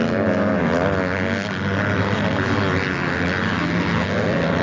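Motocross bikes racing on a dirt track, their engines revving up and down as the riders work the throttle, the pitch rising and falling continuously.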